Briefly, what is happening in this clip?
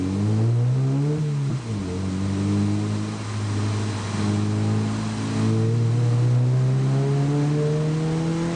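Mazda MX-5 race car's four-cylinder engine heard from inside the cockpit.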